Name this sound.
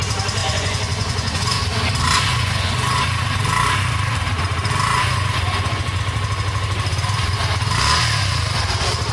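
motorcycle exhaust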